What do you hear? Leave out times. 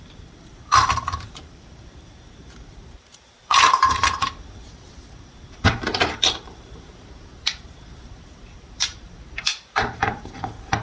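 Plastic toy fruit and vegetable pieces clicking and knocking against each other and on a wooden cutting board, with a few short rasps of velcro as the halves are pulled apart.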